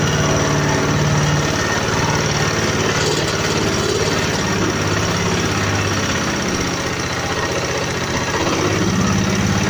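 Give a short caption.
High-speed diesel engine of a pagong (turtle tiller) hand tractor running under test, its pitch rising and falling a few times as its speed changes.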